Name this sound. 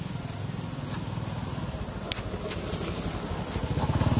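vehicle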